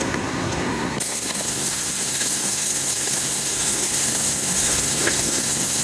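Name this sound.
frying pan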